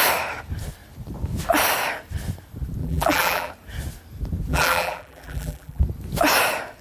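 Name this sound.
breathing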